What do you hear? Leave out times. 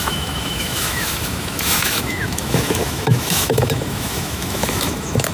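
Sharp clicks and knocks from a plastic insect box being handled at its lid as a grasshopper is put inside.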